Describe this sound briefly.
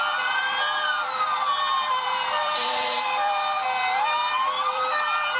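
Fire brigade vehicle sirens sounding together as the trucks pass.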